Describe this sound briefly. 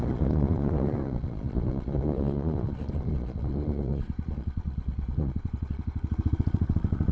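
Royal Enfield motorcycle engine running steadily at low riding speed, picked up by a phone mounted on the rider's helmet.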